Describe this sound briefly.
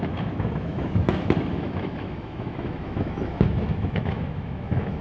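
Fireworks going off: a quieter opening.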